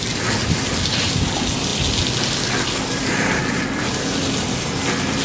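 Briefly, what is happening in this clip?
Garden hose spraying water onto a mountain bike: a steady hiss of spray splashing off the frame, fork and wheels and onto the tiled floor.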